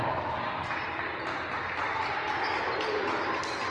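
Basketballs bouncing on a gym floor, a string of irregular knocks, over a steady murmur of crowd voices.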